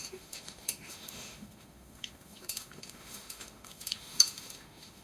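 Metal chopsticks clicking and tapping against a ceramic bowl, light scattered clicks with one sharper tap near the end.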